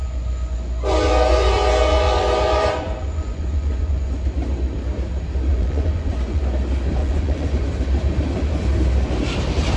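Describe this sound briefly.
Norfolk Southern freight train passing.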